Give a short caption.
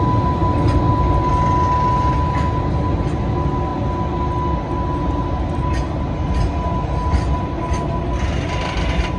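Container flatcars of a freight train rolling past: a steady low rumble with a few sharp clicks from the wheels. A thin, steady high whine runs over it.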